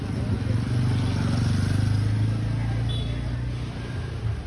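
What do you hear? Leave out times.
Street traffic noise.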